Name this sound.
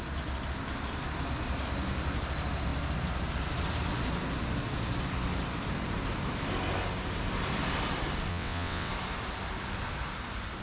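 traffic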